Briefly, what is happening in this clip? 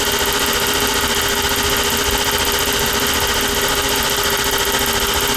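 Steady hum of a running film projector, its motor and fan droning at one constant pitch without change.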